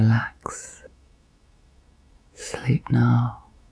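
Only a quiet spoken voice: two short phrases, one at the start and one about three seconds in, with near silence between.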